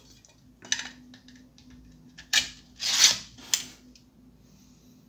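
Hard plastic parts clicking and scraping together as a 3D-printed battery holder is pushed into an airsoft MP5 magazine shell: a sharp click about a second in, then three short rubbing scrapes a little past the middle.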